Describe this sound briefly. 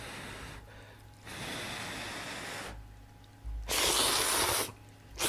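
Close-miked ramen eating: chopsticks and a spoon stirring and lifting instant noodles and soft tofu in a thin aluminium pot, with short loud mouth sounds of blowing on the hot noodles and slurping that come in clusters.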